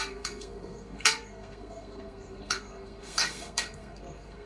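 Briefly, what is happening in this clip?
Stainless-steel plates clinking and tapping as two people eat rice by hand, fingers and rings knocking against the metal.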